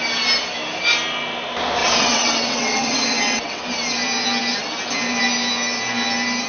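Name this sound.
table saw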